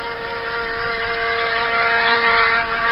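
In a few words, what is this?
model boat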